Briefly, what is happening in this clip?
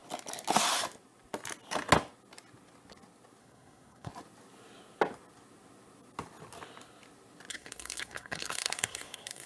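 Cardboard box and clear plastic packaging handled on a table: a run of knocks and scrapes as the plastic case is slid out of the box, a few single clicks.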